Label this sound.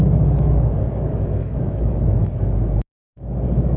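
car interior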